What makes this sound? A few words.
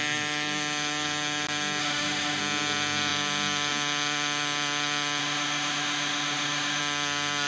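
air pump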